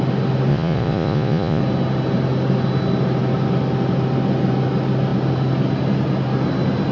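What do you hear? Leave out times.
Single-engine light plane's piston engine and propeller droning steadily, heard from inside the cockpit in flight.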